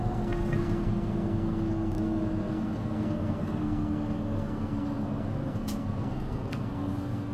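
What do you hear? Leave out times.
Solaris Urbino 12 city bus running, heard from inside.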